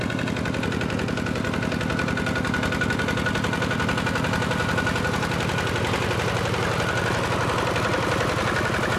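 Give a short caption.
Kubota walking tractor's single-cylinder diesel engine running steadily with a fast, even putt-putt while it pulls a plough through paddy mud.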